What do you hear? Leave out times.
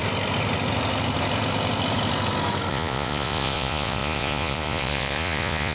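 Massey Ferguson 240 tractor's three-cylinder diesel engine running steadily under load, driving a wheat thresher through its PTO shaft, with the thresher's steady rushing noise over it.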